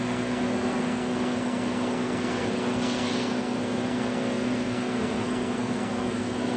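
Eclipse Contour edge bander running with a steady, unchanging motor hum.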